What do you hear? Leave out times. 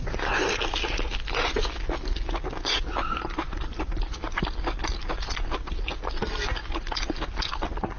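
Close-miked eating: wet chewing and biting of soft, fatty braised pork knuckle skin and meat, full of sharp mouth clicks and smacks.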